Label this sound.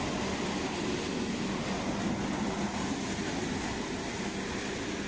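paddy thresher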